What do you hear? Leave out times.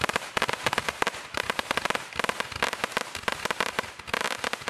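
672-shot firework candle barrage firing: a couple of single shots.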